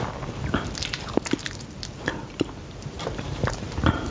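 Close-miked wet chewing and mouth smacks of someone eating saucy instant black bean noodles, heard as a quick series of sharp, wet clicks.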